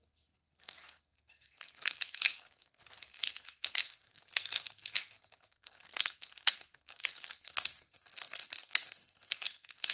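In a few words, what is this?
wrapping paper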